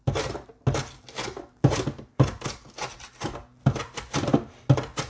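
A red potato on a hand guard pushed back and forth across the crinkle-cut blade of a plastic mandoline-style vegetable slicer, cutting ripple chips. About two slicing strokes a second, each starting sharply and fading quickly.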